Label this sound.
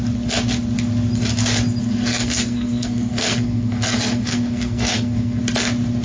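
puzzle cube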